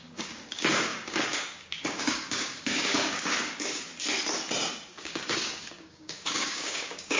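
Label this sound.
footsteps on debris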